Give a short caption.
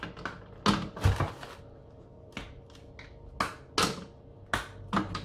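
Squares of dark chocolate dropped one by one into a Thermomix TM5's stainless steel bowl, each landing with a sharp clack: a dozen or so at uneven intervals, over a faint steady hum.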